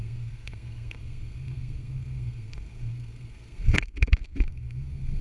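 Mountain bike rolling downhill on tarmac, heard from a camera mounted on the bike: a steady low rumble of tyres and wind on the microphone. A bit past three and a half seconds in, a short burst of hard knocks and rattles as the bike jolts over a bump.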